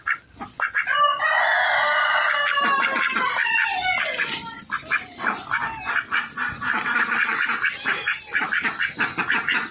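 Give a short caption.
Poultry calling: chickens clucking and crowing, with a duck among them.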